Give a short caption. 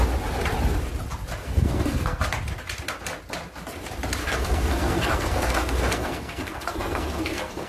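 Flock of racing pigeons cooing steadily, with many sharp clicks of beaks pecking grain from a wooden trough feeder.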